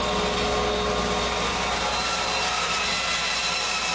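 Bandsaw running steadily, its blade cutting through a seasoned cedar branch.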